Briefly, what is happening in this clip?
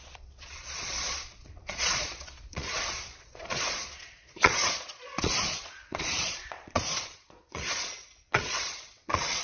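Stiff-bristled push broom sweeping dust and debris across a bare concrete floor.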